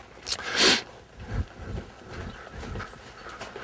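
A horse blowing out a short, loud snort through its nostrils about a second in, with a softer blow just before it.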